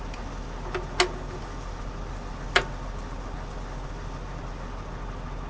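Engine of a 1975 John Deere combine running steadily, with two sharp clicks about a second and a half apart.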